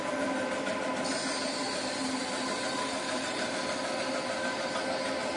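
Dry offset cup printing machine running: a steady mechanical drone with several held tones, and a fast fine ticking over it that stops about a second in.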